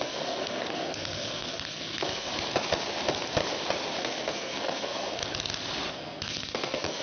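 Aerial fireworks bursting overhead, a dense run of sharp cracks and pops from crackling stars over a steady hiss. The crackle eases briefly about six seconds in, then a new burst sets off another run of cracks.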